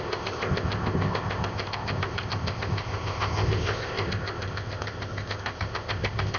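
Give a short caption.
Heavy construction machinery working: excavator diesel engines running with clatter.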